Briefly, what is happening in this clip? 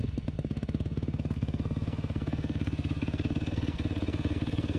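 2014 Yamaha YFZ450R's single-cylinder four-stroke engine running through a freshly fitted HMF full exhaust system, mostly at a steady idle.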